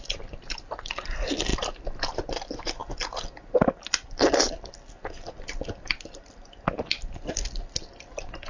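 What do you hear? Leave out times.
Close-miked eating: a person biting, tearing and chewing a large piece of saucy braised meat held in the hands, the bites coming at irregular intervals.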